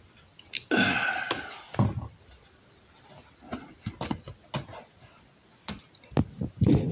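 Handling noise from a hand-built model railroad engine house being turned over in the hands: scattered light clicks and taps, and a brief rustle about a second in. A few dull knocks near the end as it is set down on the workbench.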